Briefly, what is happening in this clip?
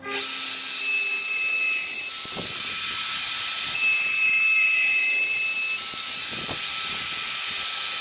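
Hand-held plunge router running at full speed, a steady high whine over a hiss, as its cutter routes a joint through a kitchen worktop guided by a worktop jig. The whine shifts slightly as the cutter takes load, with a few knocks along the way.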